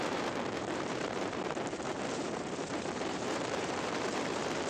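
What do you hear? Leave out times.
Motor scooter riding along a road: a steady rush of wind buffeting the microphone over the scooter's running engine.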